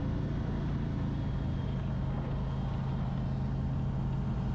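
Boat's swapped-in GM LS V8 inboard engine running steadily at high RPM with the boat on plane, a loud, even drone.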